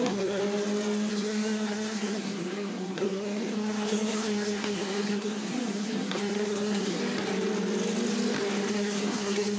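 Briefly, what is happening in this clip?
W Series Tatuus T-318 single-seaters' turbocharged four-cylinder engines running at high revs as several cars pass close together, the engine note holding high with stepped changes in pitch at gear shifts.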